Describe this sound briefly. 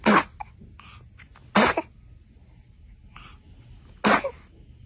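Babies sneezing.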